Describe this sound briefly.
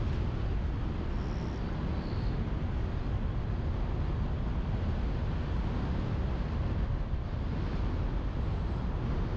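A car driving along a road, heard through a car-mounted camera's microphone: a steady low rumble of road and wind noise.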